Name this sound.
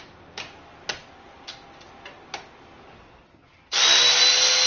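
power tool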